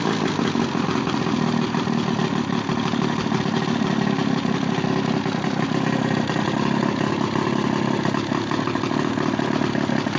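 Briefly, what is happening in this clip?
Johnson 55 hp Sea-Horse two-stroke outboard motor running with its cowling off.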